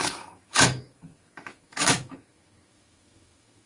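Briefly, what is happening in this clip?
Technics M24 cassette deck being loaded and started: sharp plastic clicks and clacks as a cassette goes into the holder and the door is pushed shut.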